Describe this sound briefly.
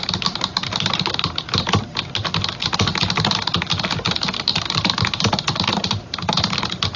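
Computer keyboard being typed on: a few scattered keystrokes.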